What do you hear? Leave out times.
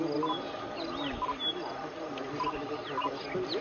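Pack of dholes giving many short squeaks and whines over their prey, mixed with higher chirps.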